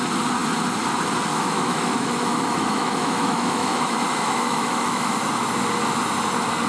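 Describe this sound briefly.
Case IH Axial-Flow combine harvester running steadily while cutting oilseed rape: a loud engine and threshing hum with a strong low drone.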